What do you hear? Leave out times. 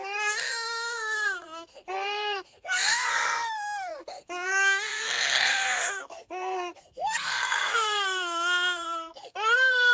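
A 10-month-old baby crying inconsolably.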